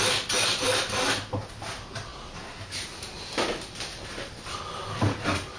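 Wooden fascia board being worked loose and pulled off the front of a bar cupboard: irregular scraping and rubbing of wood with a few short knocks.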